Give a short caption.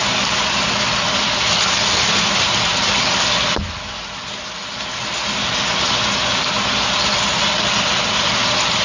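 Thin-sliced beef steak pieces and onions sizzling in a stainless steel pan, a steady frying hiss.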